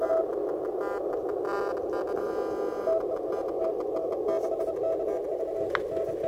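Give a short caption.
Morse code (CW) from a NorCal 40A QRP transceiver: a single tone keyed in dots and dashes, in several runs with pauses between them. Under it runs a steady hiss of band noise through the receiver's narrow CW filter.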